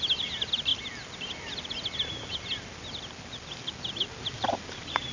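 A brood of Partridge Rock and Blue Laced Red Wyandotte chicks peeping nonstop in quick, high, falling notes. A couple of short knocks sound about four and a half seconds in.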